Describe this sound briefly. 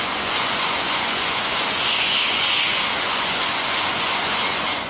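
Shinkansen train passing non-stop through the station at high speed, close by.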